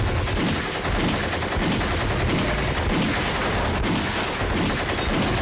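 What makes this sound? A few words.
gunfire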